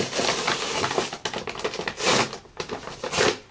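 A crumpled brown kraft-paper parcel rustling and crinkling as it is handled, in an irregular run of crackles with a few louder surges.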